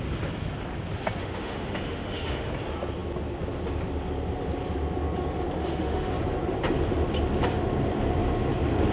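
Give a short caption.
Freight train of covered hopper cars rolling past, steel wheels clacking over the rail joints in a steady run of clicks over a continuous rumble.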